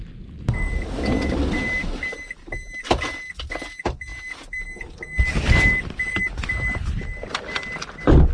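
A vehicle's warning chime beeping steadily, about four beeps a second, with clicks and knocks around it. The beeping stops just before a loud thump near the end.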